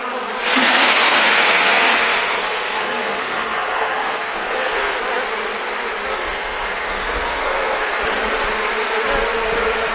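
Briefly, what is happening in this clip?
A honeybee swarm buzzing steadily as it is shaken off its branch and settled into an open hive box.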